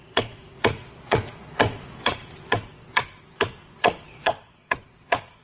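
Machete chopping into the end of a wooden pole: about a dozen sharp, evenly spaced strikes, roughly two a second, cutting a flat face into the pole's end.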